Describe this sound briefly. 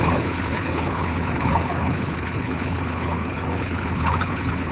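Diesel engines of a JCB 3DX backhoe loader and a tractor running steadily while soil is loaded into the tractor's trolley, with a few short louder knocks.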